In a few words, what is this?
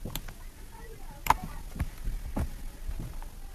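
keyboard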